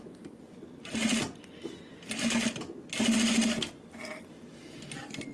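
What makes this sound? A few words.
sewing machine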